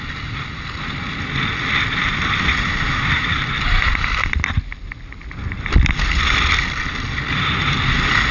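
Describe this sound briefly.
Skis scraping and sliding over packed snow, with wind rushing over the camera's microphone.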